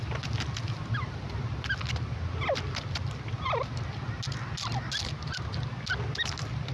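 Grey francolin giving a few soft, short calls that slide downward in pitch, while pecking at dry stony ground. A quick series of sharp little clicks comes in the second half, over a faint steady hum.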